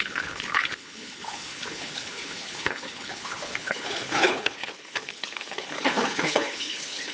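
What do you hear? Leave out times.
Iced coffee being mixed in a glass: ice, a spoon and straw clinking and knocking against the glass, with glassware set down on a stone countertop and some liquid poured. Irregular clinks throughout.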